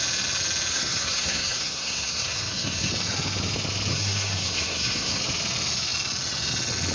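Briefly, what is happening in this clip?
Pontiac Grand Prix GXP's LS4 V8 idling after a −14 °F cold start, with the power steering pump making a steady, noisy whine as the stiff, frozen pump struggles to turn.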